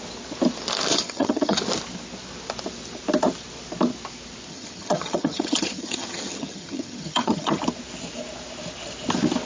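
Light scattered clicks and ticks of hands working lead wire onto a hook held in a fly-tying vise. Near the end the rotating Nor-Vise's jaw is spun, setting off a quick, dense mechanical rattle.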